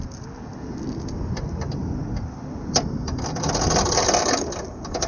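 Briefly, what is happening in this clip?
Steel tow chain clinking and rattling as it is handled at a truck's front bumper.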